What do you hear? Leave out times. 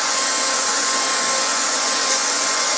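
Handheld hair dryer running steadily, a rush of air with a steady whine on top, heating wax rubbed into a jacket so that it melts into the fabric.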